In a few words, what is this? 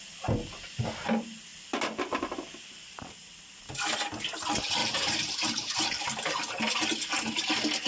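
pouring water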